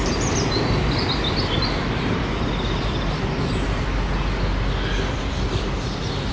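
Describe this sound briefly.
Birds chirping and singing over a steady low outdoor rumble.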